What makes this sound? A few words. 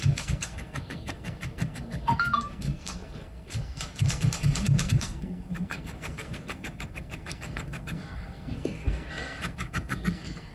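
felting needle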